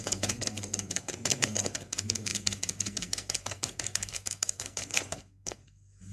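Plastic-foil coffee-mix sachet being shaken and tapped as the powder spills out: a rapid, even run of crinkly clicks that stops about five seconds in.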